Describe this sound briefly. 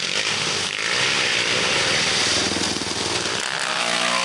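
Off-road racing engines running hard throughout, their pitch rising and falling several times as machines rev past on the trail.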